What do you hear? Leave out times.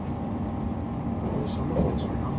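Inside a Class 345 electric train running at speed: a steady rumble of wheels on the rails with the hum of the traction equipment and scattered clicks.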